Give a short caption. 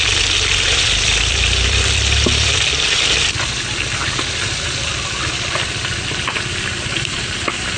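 Whole scored fish frying in hot oil in a metal pan, with a steady dense sizzle.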